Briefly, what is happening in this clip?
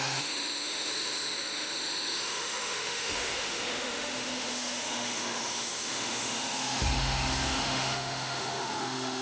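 Diesel engine of a modified International Harvester 1246 pulling tractor running at full load as it drags the weight sled.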